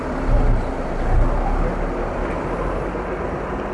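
Large diesel coach engine running as the bus pulls away and drives off, with two brief low surges about half a second and one and a half seconds in.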